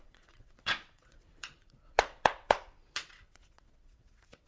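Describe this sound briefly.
Tarot cards being handled on a tabletop: a run of sharp card snaps and taps.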